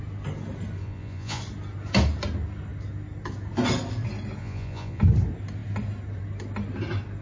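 Metal knife and cake server cutting through a potato omelette and knocking and scraping against the ceramic serving plate: a few scattered clicks and scrapes, with a heavier knock about five seconds in.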